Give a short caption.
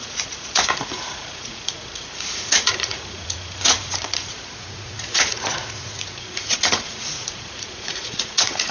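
A knife shaving the edge of a hand-cut piece of half-inch drywall, trimming the patch so it fits the hole.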